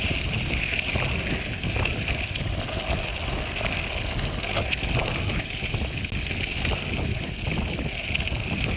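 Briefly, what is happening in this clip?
Wind buffeting the microphone over the tyres of a Trek 1400 aluminium road bike rolling fast on a gravel track, with many small clicks and rattles from the stones and the bike.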